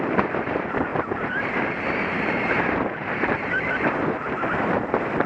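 Skis running over a snowy piste with a steady hiss and scraping, mixed with wind noise on the microphone.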